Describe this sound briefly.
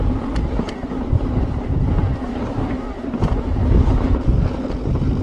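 Wind buffeting the microphone and tyres rolling over a gravel trail as a Specialized Turbo Levo e-mountain bike is ridden at speed, with scattered sharp clicks and rattles from stones and the bike.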